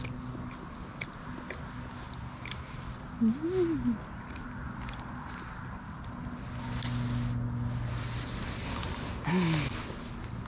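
Chewing on a freshly baked scone with a crispy bottom, with small crunchy clicks. Two short hummed sounds come about three and a half and nine and a half seconds in. A steady low engine drone runs behind, swelling midway.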